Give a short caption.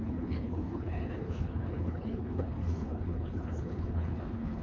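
Airliner cabin noise in flight.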